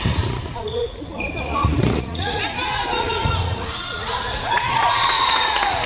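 Live sound of an indoor volleyball rally: players and spectators calling out and cheering over one another, with the knock of the ball being struck.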